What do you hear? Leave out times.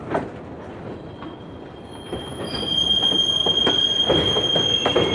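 Freight cars, tank cars and a covered hopper, rolling slowly through a railroad hump yard.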